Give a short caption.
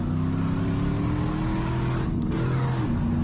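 Pickup truck engine accelerating hard.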